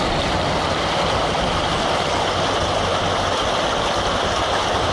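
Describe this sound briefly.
Fast-flowing river floodwater rushing steadily: a river that has burst its banks after heavy rain.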